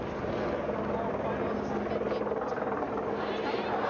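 Helicopter running nearby: a steady rotor chop with a steady hum, strongest through the middle, over the voices of a large crowd.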